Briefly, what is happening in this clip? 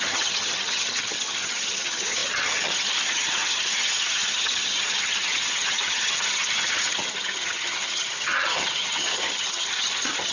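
Raw chicken pieces sizzling steadily in hot oil in a steel kadai, at the bhuna stage of frying them well.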